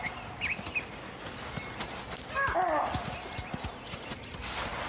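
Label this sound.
animal call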